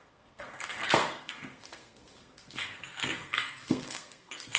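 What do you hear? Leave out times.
Glass spice jars and bottles clinking and knocking against each other and a wire basket as they are rummaged through, with several sharp knocks.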